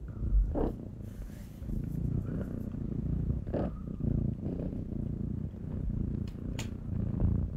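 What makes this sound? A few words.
kitten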